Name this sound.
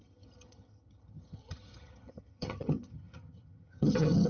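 metal helmet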